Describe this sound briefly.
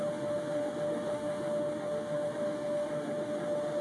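Steady in-flight cabin noise of an Embraer Phenom 100 light jet: a rush of airflow and its twin turbofan engines, with one steady tone above the rush.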